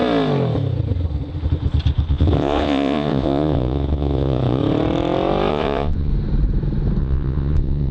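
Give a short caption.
Motorcycle engine running under the rider, its pitch sweeping down and back up several times as it revs through gear changes, over steady road noise.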